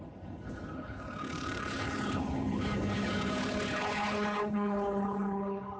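Truck air horns sounding long, steady chords that change pitch a couple of times, over the engine of a Volvo tractor unit passing close by. The sound is loudest about three and a half to four and a half seconds in, as the truck goes by.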